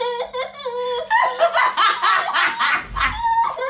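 Two young women laughing hard together: high, sliding squeals of laughter, then a quick run of rhythmic laugh bursts, with a brief low thump near the end.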